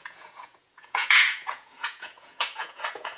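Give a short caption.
Plastic card rubbed and scraped over adhesive contact paper as a squeegee to press the lining flat inside a wooden drawer, in a string of short, irregular strokes.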